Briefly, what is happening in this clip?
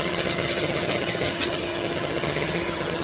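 Electric mixer running steadily at one speed, beating flour into brownie batter.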